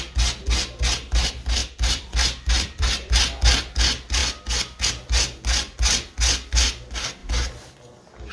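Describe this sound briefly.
Sandpaper rubbed back and forth by hand over carved wood, rounding off the relief.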